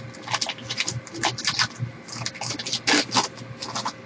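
Foil trading-card pack wrapper being torn open and crumpled by hand: an irregular string of sharp crinkles and crackles, loudest about three seconds in.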